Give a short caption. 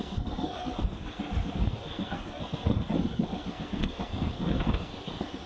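Wind buffeting the microphone of a phone held out on a moving Mumbai suburban local train, in uneven low gusts over the train's steady running noise.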